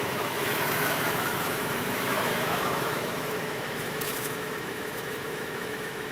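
Steady outdoor background hiss with a faint low hum, and a short crackle of dry leaves about three and a half seconds in as a monkey paws through the leaf litter.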